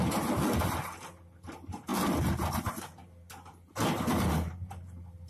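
Komatsu hydraulic excavator breaking up old road asphalt. Its diesel engine runs steadily under three loud bursts, each about a second long, of the steel bucket scraping and crunching through asphalt slabs.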